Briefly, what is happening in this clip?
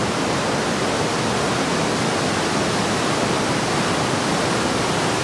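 The Breitach river rushing through a narrow rock gorge.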